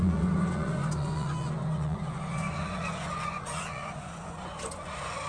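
An engine running steadily with a low hum that eases off after about a second.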